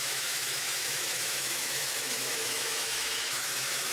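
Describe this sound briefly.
HO-scale slot car trucks running laps on plastic slot car track: a steady small-electric-motor hum mixed with the noise of the trucks running along the track.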